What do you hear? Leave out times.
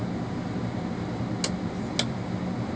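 Steady hum of a Volvo EC350DL excavator's diesel engine idling, heard from inside the operator's cab, with about five sharp clicks scattered through it.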